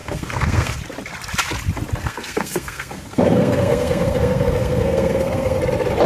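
Fishing boat's engine running steadily with a held, even drone, cutting in suddenly a little before three and a half seconds in. Before that, irregular rustling with scattered knocks.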